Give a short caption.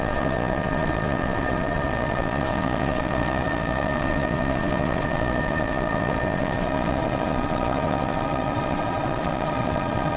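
Helicopter engine and rotor noise heard from inside the cabin as it comes down to land.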